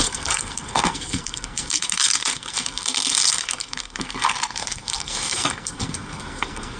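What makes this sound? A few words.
plastic wrap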